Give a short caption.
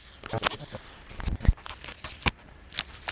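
Masking tape being peeled off a spray-painted pane, crackling and tearing with many small clicks.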